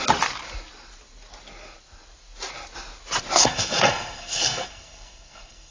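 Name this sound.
door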